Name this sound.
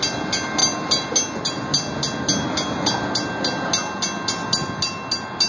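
freight train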